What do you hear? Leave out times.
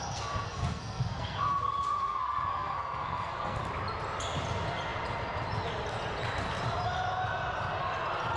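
A ball game in progress in an echoing gym hall: repeated thuds of the ball being hit and landing, with players' voices in the background.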